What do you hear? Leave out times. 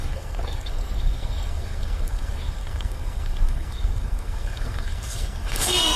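Wind rumbling on the microphone.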